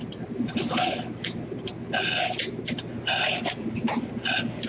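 Craft knife blade cutting through the paper wall of a small model cube in several short, scratchy strokes, each under a second.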